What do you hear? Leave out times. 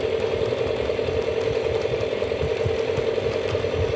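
Model CC201 diesel locomotive running in reverse on a miniature layout while shunting: a steady motor hum with the wheels rattling over the track.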